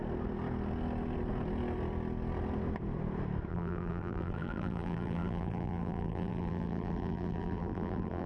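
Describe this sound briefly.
Briggs & Stratton LO206 single-cylinder four-stroke kart engine running hard at racing speed. Its pitch climbs slowly and dips several times as the throttle is held and lifted for corners.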